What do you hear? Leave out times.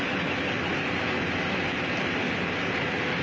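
Hydraulic excavator's diesel engine running steadily under load as its hydraulic attachment works the ground, a continuous mechanical drone with a few sharp knocks now and then.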